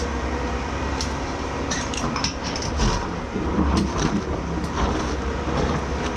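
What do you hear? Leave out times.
Truck engine and its engine-driven product pump running steadily in reverse, with metal clinks and knocks as the hose's camlock coupling is unlatched and pulled off the tanker's outlet.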